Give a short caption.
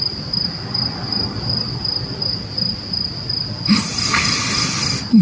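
A cricket trilling steadily at one high pitch over a low rumble.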